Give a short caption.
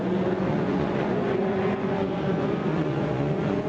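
A pack of winged oval-racing stock car engines running together at race speed, a dense, steady, loud engine noise made of many overlapping pitches that waver up and down as the cars speed up and lift off.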